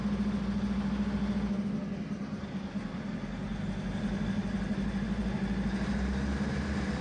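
Diesel railcar engines idling while the train stands at the platform: a steady, even hum with a deep rumble underneath.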